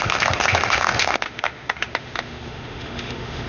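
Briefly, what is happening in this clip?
Guests applauding.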